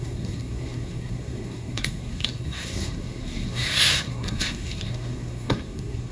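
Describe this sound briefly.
A metal pizza cutter wheel rolling through sheets of pastry on parchment paper over a wooden board. It makes a few soft swishing strokes as it cuts, with about six sharp clicks and taps as the cutter meets the board.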